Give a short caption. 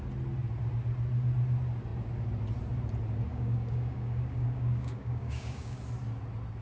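A motor vehicle engine runs close by with a steady low hum.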